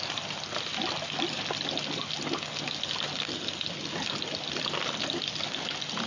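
Food frying in hot oil in a pan on a gas burner: a steady sizzle with a dense crackle of small pops.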